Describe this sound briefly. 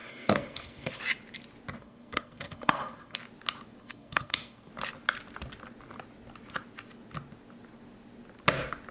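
Irregular plastic clicks, creaks and scrapes as the two-piece plastic case of a Motorola Ultra Classic 2 brick phone is pried apart.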